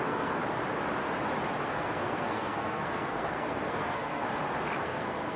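Steady outdoor background noise: an even hiss with no distinct events.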